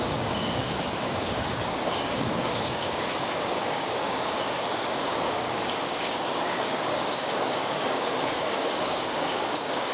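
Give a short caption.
Heavy rain falling steadily on a yard and wet street, an even hiss.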